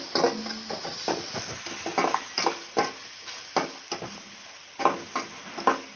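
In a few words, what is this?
stirring pan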